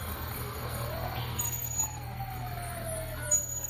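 Fire truck siren giving one short wail: it climbs quickly about a second in, then slowly winds back down. Underneath is the steady low rumble of heavy truck engines running.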